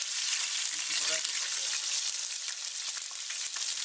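Chunks of deer leg meat searing in very hot oil over a high flame: a steady sizzle full of fine crackles and spits as the outside of the meat seals.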